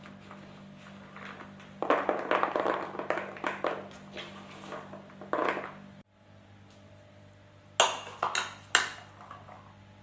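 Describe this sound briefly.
A stone pestle pounding buni berries in a stone mortar (Indonesian ulekan and cobek).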